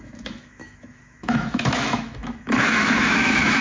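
A few plastic knocks as the food processor's lid and feed-tube pusher are fitted, then, about two-thirds of the way in, the food processor starts and runs steadily, its S-blade chopping dates into a ground nut and seed mix.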